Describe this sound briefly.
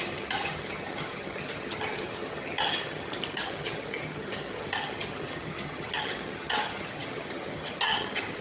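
Wooden chopsticks clicking and scraping against a plate while picking up the last bits of food: light, irregularly spaced clicks.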